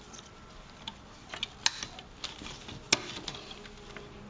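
Irregular small clicks and rattles of insulated crimp spade connectors and wires being handled and pushed onto a charger board's relay terminals, over a faint steady low hum.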